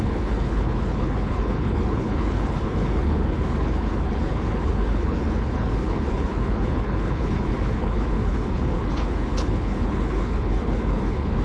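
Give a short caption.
Steady low cockpit noise of a Boeing 737-800 on approach: air rushing past the flight deck with the engines running underneath.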